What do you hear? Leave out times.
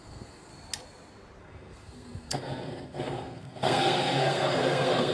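Gas cartridge blowtorch.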